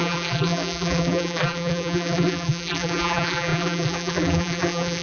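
Sliced onions sizzling as they fry in hot oil in a large aluminium pot, stirred with a long paddle that scrapes around the pot. A couple of sharp knocks come about a second in and near the end.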